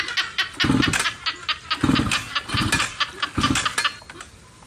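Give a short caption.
Yamaha underbone motorcycle being kick-started over and over, about eight short turns of the engine in two runs with a pause between, without it catching and running.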